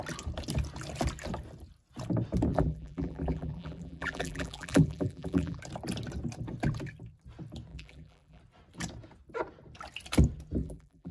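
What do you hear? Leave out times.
Hands sloshing water and rubbing dried shiitake mushrooms soaking in a plastic basin.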